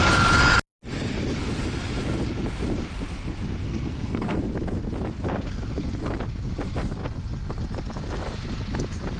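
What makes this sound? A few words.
motorcycle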